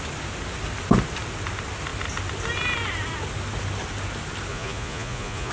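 Silvered langur giving two short, high calls, each rising then falling in pitch, about three seconds apart. A single sharp thump comes about half a second in.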